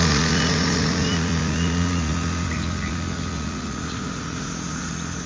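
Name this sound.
vehicle engine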